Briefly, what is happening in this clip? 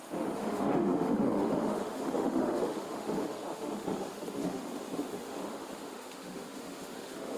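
Steady rain falling, with scattered sharp drips ticking.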